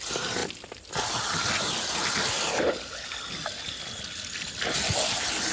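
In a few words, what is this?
hose spray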